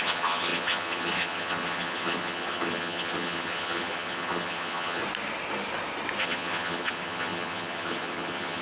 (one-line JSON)
{"title": "Düstere Str., Göttingen, Germany - Sound of rain recorded from window", "date": "2020-08-28 23:22:00", "description": "Recorder: SONY IC recorder, ICD-PX333\nRecorded at the window in front of my desk. The recorder was moved among plants. It touched leaves every now and then.", "latitude": "51.53", "longitude": "9.93", "altitude": "151", "timezone": "Europe/Berlin"}